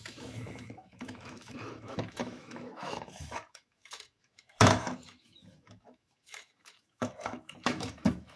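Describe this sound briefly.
Plastic toy tractor and baler handled and pushed on a tabletop: scattered clicks and knocks of plastic parts.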